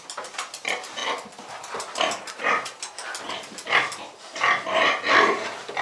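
A pen of newly weaned piglets grunting and squealing in short, rapidly repeated calls, louder in the second half. They are frightened piglets just taken from their sows.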